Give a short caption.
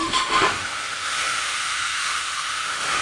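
Green jackfruit and potato curry sizzling in a steel kadai.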